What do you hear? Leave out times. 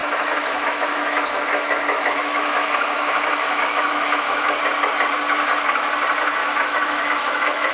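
Servonaut sound module on a 1/14 Kabolite K350 RC hydraulic excavator playing a diesel engine idle through the model's small speaker: a steady, thin hum with a fast, even rattle over it and no deep bass.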